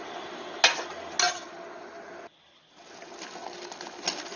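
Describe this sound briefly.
Metal spoon clinking against a steel pan while stirring hot agar-agar and tender-coconut-water syrup: about ten sharp clinks spread out over a steady low hum.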